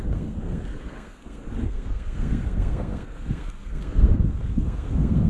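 Wind buffeting the microphone, an uneven low rumble that swells and dips.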